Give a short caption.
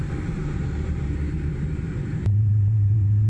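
Steady drone of a small twin-turboprop plane heard from inside the cabin in flight.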